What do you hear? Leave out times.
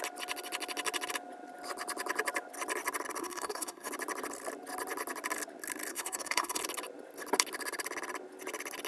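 Razor blade scraping grease and grime off an old wooden hammer handle, in repeated short strokes with brief pauses between them.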